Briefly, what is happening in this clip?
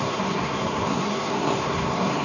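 Late-1970s Maytag A806 top-loading washer running through a large load of sheets: a steady, unbroken wash of noise with a low machine hum underneath.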